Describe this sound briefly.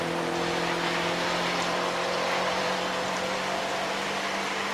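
An outdoor warning siren winds up in pitch.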